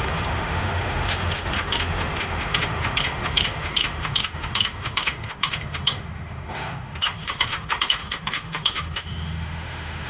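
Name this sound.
clicking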